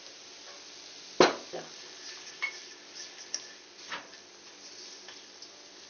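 Boiled peas tipped from a bowl into a nonstick wok of sautéing vegetables, then stirred in with a plastic spatula, with a faint steady sizzle underneath. A single sharp knock about one and a half seconds in is the loudest sound, followed by a few lighter clicks of the spatula against the pan.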